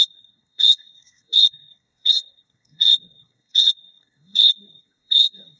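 Grey francolin calling: a short, loud, high-pitched note repeated evenly about every three-quarters of a second, eight times.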